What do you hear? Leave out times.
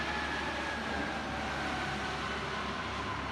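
Highway traffic: a long-distance coach and trucks passing at speed, a steady rush of tyres and engines with a faint whine that slowly falls in pitch.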